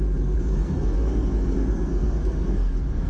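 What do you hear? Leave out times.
Fire truck driving at speed: a steady, loud rumble of engine and road noise, heaviest in the deep lows.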